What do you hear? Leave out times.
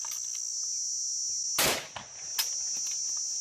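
AK-47 rifle fired.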